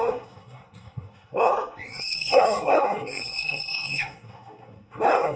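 Pet dog barking, with a long, high-pitched whine from about two seconds in: its agitated, protective reaction to a mock attack on a child.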